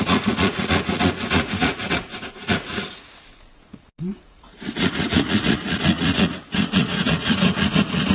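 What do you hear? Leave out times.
Hand sheetrock (jab) saw cutting through drywall in quick back-and-forth strokes, sawing out the opening for an old-work electrical box.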